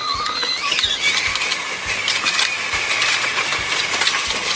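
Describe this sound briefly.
Battery-powered Power Wheels Jeep Wrangler ride-on toy driving, its electric drive motors giving a steady high whine, with the plastic wheels clicking and knocking as they roll over grass and concrete.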